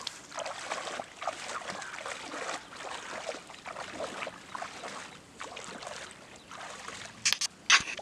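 Bare feet wading through shallow water in a flooded rice paddy: irregular splashing and sloshing with each step. Two sharp, loud knocks near the end.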